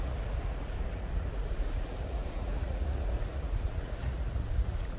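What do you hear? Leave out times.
Ocean surf washing steadily onto a sandy beach, with wind buffeting the microphone in a low, gusting rumble.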